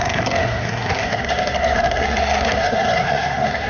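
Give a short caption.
3D-printed pulse motor running at speed, its red rotor spinning on a steel shaft over the drive coil and giving a steady mechanical whine with a buzz. The noise comes from somewhere in the motor that the owner has not yet tracked down.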